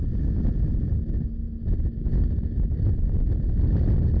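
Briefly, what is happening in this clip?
Wind buffeting the microphone of a motorcycle riding at highway speed, a loud steady rumble, with the motorcycle's engine and tyre noise underneath.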